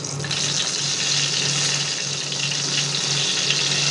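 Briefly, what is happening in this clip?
Eggplant pieces sizzling in hot oil in a kadai as they finish frying and are lifted out with a spatula, over a steady low hum.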